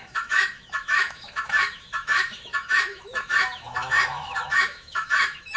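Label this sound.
bird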